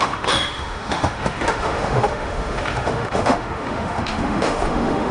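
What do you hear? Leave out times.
Skateboard wheels rolling on concrete, with repeated sharp clacks of the board hitting the ground.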